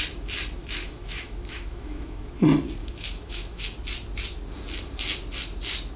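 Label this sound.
safety razor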